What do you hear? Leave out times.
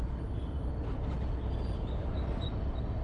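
Steady street-traffic and riding noise while moving along a road: a low engine and wind rumble, with passing motorbikes and scooters and a few short high tones through it.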